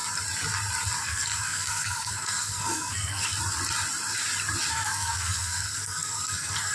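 Sliced onions sizzling in hot oil in a kadai: a steady frying hiss with scattered faint pops and clicks, over a low hum.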